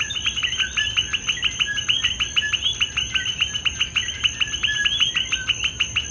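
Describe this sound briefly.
Dense night chorus of coquí frogs: many overlapping chirping calls repeating fast, with no break. A steady high-pitched whine sits above them.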